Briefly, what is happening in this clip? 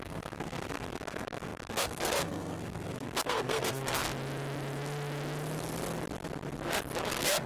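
A Subaru Impreza rally car's turbocharged flat-four engine (WRX swap) pulling hard on a gravel stage, heard from inside the cabin, its note stepping up and down with the gear changes and throttle. Several sharp knocks and clatters of gravel and rough road hitting the car come through over it.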